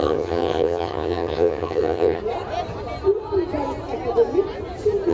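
Crowd chatter at a busy fair stall: several voices talking over one another, none clear enough to pick out, with a steady low rumble underneath.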